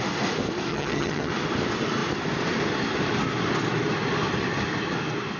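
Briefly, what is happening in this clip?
FS Class 640 steam locomotive and its train of vintage passenger carriages rolling past close by, the wheels clacking over the rail joints.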